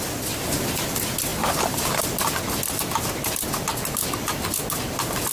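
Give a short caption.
Irregular clicks, clacks and knocks of hard parts as a spring-return air hose reel is handled, turned over and taken apart, over a steady low background hum.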